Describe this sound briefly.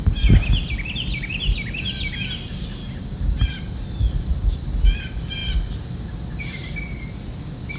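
Steady, high-pitched chorus of insects such as crickets, with a bird calling in short bursts of quick chirping notes about half a dozen times.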